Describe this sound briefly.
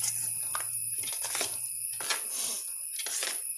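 A metal spoon clinking and scraping against a steel pot as hog plums are stirred into thick pickle masala. A steady high-pitched tone runs underneath and slowly fades.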